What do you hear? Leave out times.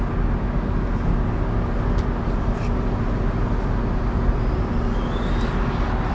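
A battery-electric RC drag truck's motor whines as it makes a speed run on a 3S battery.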